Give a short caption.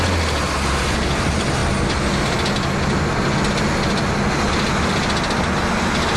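A fire engine's diesel engine running, heard from inside the cab over road and traffic noise.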